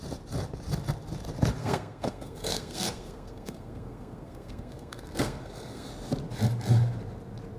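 Packing tape on a large cardboard shipping box being cut and peeled open, with irregular scraping and rubbing against the cardboard and a few sharp clicks.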